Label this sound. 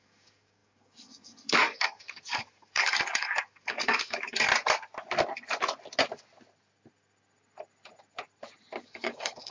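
keyboard switches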